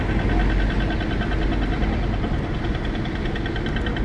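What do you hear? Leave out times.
City street traffic with a truck rumbling past.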